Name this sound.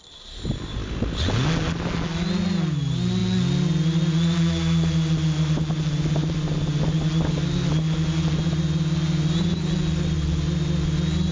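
quadcopter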